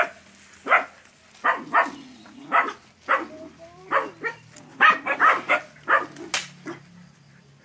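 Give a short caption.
A group of young hunting-dog puppies barking at a water buffalo.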